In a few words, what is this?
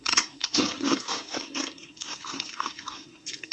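ice chewing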